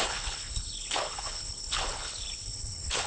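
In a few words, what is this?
machete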